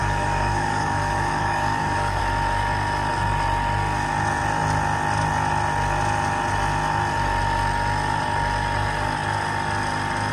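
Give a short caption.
1948 Evinrude Sportsman 1.5 hp two-stroke outboard motor running steadily, pushing the small boat along.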